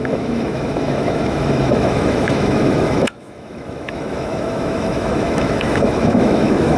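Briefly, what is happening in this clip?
Distant fireworks display: a continuous rumble of bursts and crackle.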